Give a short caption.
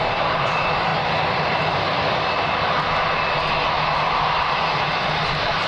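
Jet engines of a Condor Boeing 767-300ER on landing: a steady rush of jet noise.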